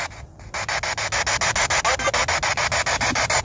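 P-SB7 spirit box sweeping through FM radio stations: rapid, evenly chopped static that cuts out briefly under half a second in.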